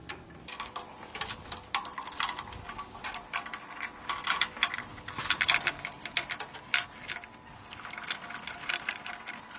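Rapid, irregular metallic clicking and ticking from a steel hex key turning and seating screws in the Z-axis ballscrew mounting bracket on a metal lathe bed.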